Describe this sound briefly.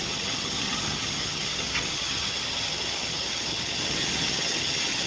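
Steady hiss of a cooker and a pot of boiling liquid, with a few light clinks of a ladle as hot pickling syrup is spooned into a glass jar of cucumber spears.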